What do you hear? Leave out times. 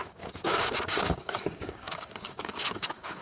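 A small cardboard advent-calendar box being opened and handled by hand.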